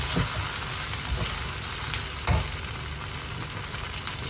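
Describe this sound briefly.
Flat rice noodles sizzling and frying in a hot steel wok as they are stir-fried, with a metal utensil clanking and scraping against the wok now and then.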